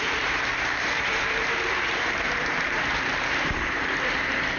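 Audience applauding steadily, easing off a little near the end.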